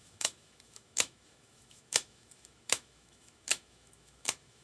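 Rigid plastic card holders clicking against each other as cards are flipped through one at a time, six sharp clacks about one every 0.8 seconds.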